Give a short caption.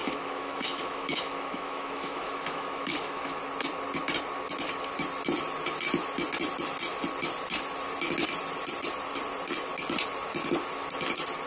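Popcorn kernels popping in butter in a covered pan.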